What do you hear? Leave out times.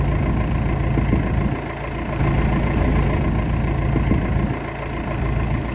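A telehandler's diesel engine running steadily while its boom and forks lift and swing a long wooden log.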